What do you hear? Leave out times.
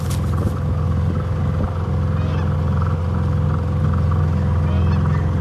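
A small boat's motor running steadily with an even, droning hum.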